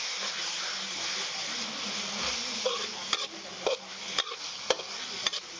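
Rice vermicelli and grated carrot stir-frying in a metal wok: a steady sizzle while a metal ladle stirs and scrapes the pan. From about two and a half seconds in, the ladle knocks sharply against the wok about twice a second.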